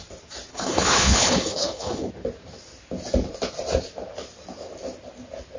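Cardboard shipping box being handled on a glass tabletop: a sharp knock at the start, then about a second of rough scraping rustle as the box is moved and turned, followed by light taps and rustles.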